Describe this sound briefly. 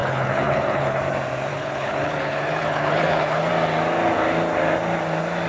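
Diesel engine of a Super Farm class pulling tractor at full throttle, pulling the weight sled.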